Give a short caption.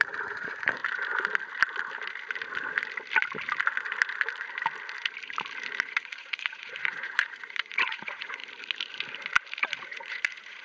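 Muffled water sloshing and gurgling picked up by a camera held underwater over a coral reef.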